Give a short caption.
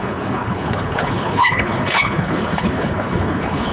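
Steady city street and tram traffic noise.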